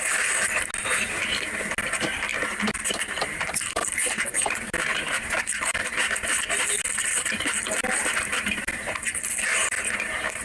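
Mukbang eating by hand: wet chewing and lip-smacking of mouthfuls of rice and curry, a steady run of quick wet clicks, with the squish of fingers mixing rice into the curry.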